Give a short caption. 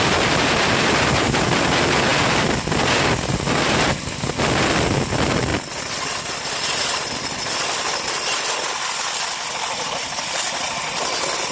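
Home-built bandsaw sawmill cutting lengthwise through a log, the blade's cutting noise over the machine's running drive.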